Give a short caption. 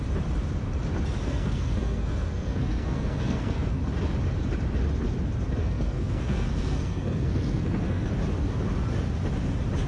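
Freight train cars, covered hoppers and open gondolas, rolling past close by. The steel wheels on the rails make a steady, loud rumble.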